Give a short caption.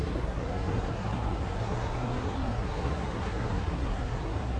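Steady rush of wind and tyre noise from a car driving on a wet road, with heavy low rumble on the microphone.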